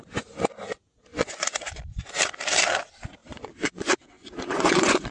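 Hands handling plastic slime containers and charms: an irregular run of sharp clicks and knocks with longer crackling, scraping stretches.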